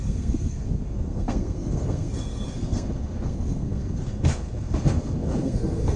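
LHB passenger coach running along the track, heard from its open doorway: a steady rumble of wheels on rail with irregular sharp clacks as the wheels cross points and rail joints, and a couple of brief faint wheel squeals.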